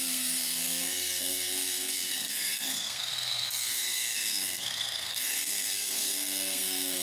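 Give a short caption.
Electric angle grinder grinding a steel bar, throwing sparks.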